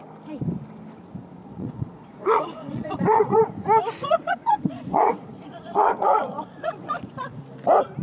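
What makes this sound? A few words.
dog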